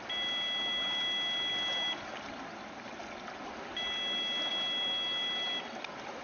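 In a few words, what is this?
warning buzzer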